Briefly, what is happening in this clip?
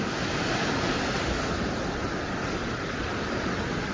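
Sea waves washing onto the beach in a steady rush of surf, with some wind on the microphone.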